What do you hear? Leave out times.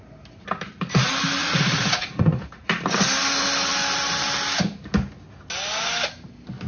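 Cordless drill/driver backing out the blower housing's screws: three separate bursts of the motor whirring at steady speed.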